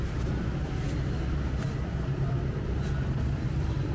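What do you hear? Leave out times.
Steady rumble of road traffic passing close by, with a few faint clicks.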